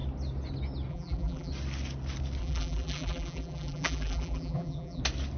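A bird calling in a quick run of short falling chirps over the first couple of seconds. Then rustling in dry fallen leaves with two sharp clicks, about four and five seconds in, over a steady low hum.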